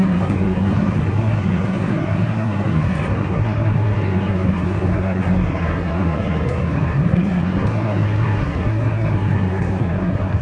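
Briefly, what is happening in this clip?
Engine and drivetrain of a Scania K310UB city bus droning steadily, heard from inside the passenger cabin with road noise.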